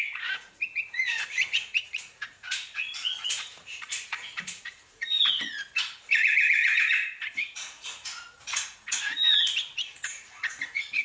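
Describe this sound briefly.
A caged cucak kombo, a honeyeater, singing in loud repeated phrases: fast high trills and short down-slurred whistles, with sharp clicks between them.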